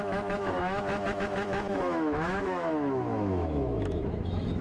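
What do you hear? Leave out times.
Motorcycle engine running at high revs and holding there.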